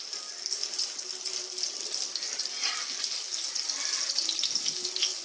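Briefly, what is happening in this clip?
Masala-stuffed, rice-flour-coated black pomfret (halwa) shallow-frying in hot oil on a tava.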